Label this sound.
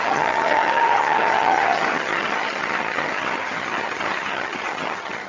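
applause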